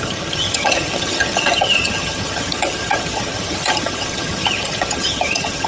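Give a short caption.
Scattered light metallic clicks and ticks of an Allen wrench seating in and turning the Allen bolts that hold the wheel's cover shield on a band blade sharpener, with faint high chirps in the background.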